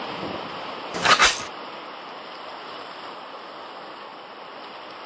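Steady wash of sea surf and wind along a rocky shoreline, with a brief loud rustling clatter about half a second in.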